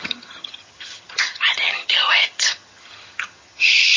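A woman whispering a few breathy words, then a long "shh" shush starting near the end.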